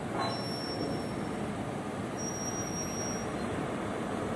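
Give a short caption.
A lattice-boom harbour crane's machinery runs steadily while it hoists an empty shipping container.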